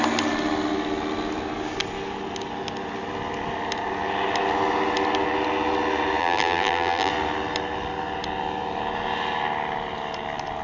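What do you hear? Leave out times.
Paramotor engine and propeller running as the paramotor flies away from the microphone, its drone slowly fading. Wind rumbles on the microphone underneath.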